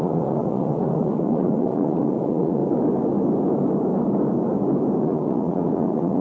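Lockheed Super Constellation test aircraft, with an Allison turboprop in its number 4 engine position, running its propeller engines while taxiing: a steady, dull engine noise with little treble.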